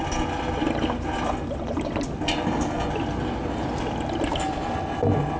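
Engine coolant trickling and dripping out of a just-disconnected hose at the oil cooler housing, with one sharp knock about five seconds in.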